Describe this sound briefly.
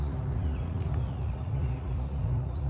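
Wild birds chirping outdoors: many short, high calls, several falling in pitch, scattered all through, over a steady low hum.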